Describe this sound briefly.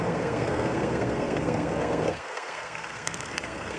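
Motorboat engine running with water rushing along the hull.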